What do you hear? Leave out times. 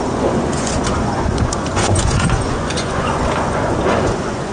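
Scattered clicks, knocks and light rattles inside a boat's wheelhouse.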